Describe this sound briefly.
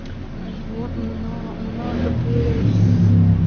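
Solaris Urbino 18 articulated bus standing in traffic with its engine idling, heard from inside as a steady low rumble.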